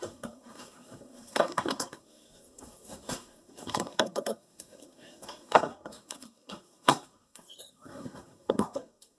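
Handling a cardboard tube can of refrigerated biscuit dough and a pair of scissors on a table: scattered knocks, taps, scrapes and rustles, with two sharp clicks about five and a half and seven seconds in.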